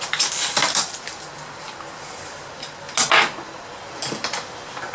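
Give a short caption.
Scattered light clicks and taps of a small screwdriver and fingers working on the plastic case of a Samsung R710 laptop.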